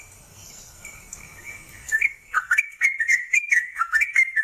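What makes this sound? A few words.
bulbul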